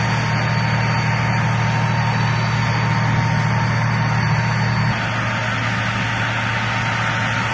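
Tank engine running with a steady low drone that eases off about two-thirds of the way through, then a sudden loud blast near the end.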